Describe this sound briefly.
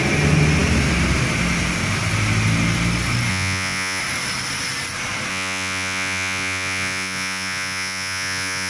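Handheld electric angle grinder running and grinding a small metal part, a steady high whine whose pitch shifts several times as the disc bites and eases off.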